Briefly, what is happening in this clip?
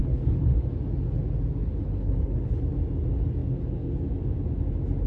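Steady engine hum and road rumble of a vehicle travelling along a road.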